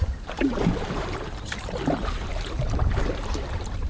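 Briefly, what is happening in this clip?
Kayak paddling: the paddle blades dipping and splashing, water dripping and lapping at the plastic hull in an irregular rhythm, with a few sharp knocks.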